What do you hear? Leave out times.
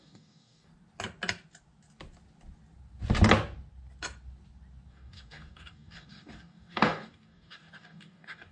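Spark plug wrench being fitted and turned on a Husqvarna 55 Rancher chainsaw to unscrew the spark plug. It makes a series of short metallic clicks and knocks.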